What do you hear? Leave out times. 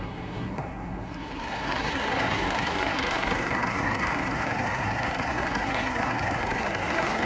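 Scania K360 diesel engine of a double-decker coach running as the bus moves.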